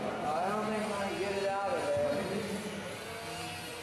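Small brushed electric motors of micro RC aircraft whining, their pitch rising and falling as the throttle changes.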